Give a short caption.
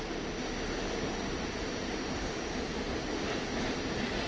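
R44 subway car running at speed, heard from inside the car: a loud, steady rumble of the train's running noise with a thin, steady high whine over it.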